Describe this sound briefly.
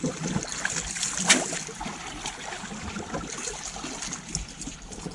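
Seawater lapping and trickling against rocks.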